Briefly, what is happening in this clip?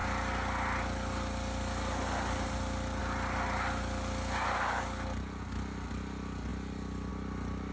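A motor runs steadily.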